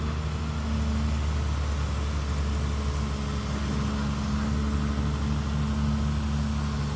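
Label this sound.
excavator engine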